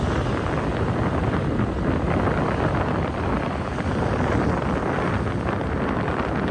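Steady wind noise rushing over the microphone of a moving vehicle, with the rumble of travel along the road beneath it.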